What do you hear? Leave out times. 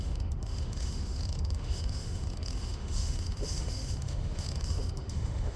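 Wind rumbling steadily on the microphone, with a thin high-pitched whine over it.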